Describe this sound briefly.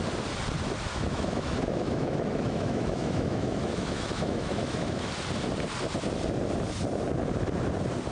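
Small shore-break waves on a sand beach, surging and washing up the sand, with wind buffeting the microphone.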